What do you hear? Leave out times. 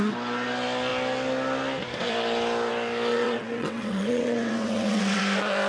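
Rally cars at speed, one after another, their engines revving up and dropping back again and again through quick gear changes.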